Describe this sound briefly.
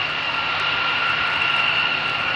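Lockheed C-130J Hercules' four Rolls-Royce AE 2100 turboprops running at high power with a steady turbine whine. The sound grows louder as the plane takes off and comes low toward the listener.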